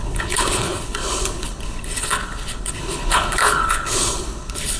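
Handling noise from an air fryer basket and its handle assembly being turned over by hand: a few light clicks and knocks of the parts, the loudest about three and a half seconds in, with quiet rubbing between.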